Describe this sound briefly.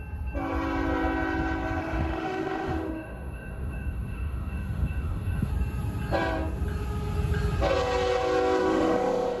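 A freight train running.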